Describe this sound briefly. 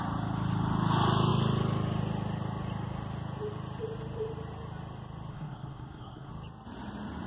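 Road traffic: a vehicle passes.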